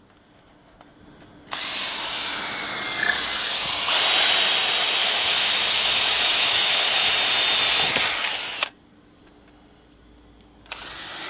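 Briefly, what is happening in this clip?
Ryobi cordless drill running in rotary mode, without hammer action, driving a long 6.5 mm masonry bit into the mortar bedding under the roof ridge capping to bore weep holes.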